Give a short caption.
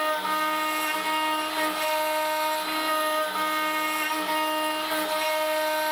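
DeWalt DW611 trim router running at speed as a CNC spindle, a steady high whine made of several tones, with a lower hum that comes and goes as the machine moves it over the wood.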